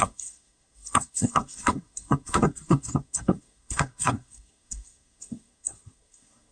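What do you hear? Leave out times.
Paintbrush dabbing paint onto a picture frame.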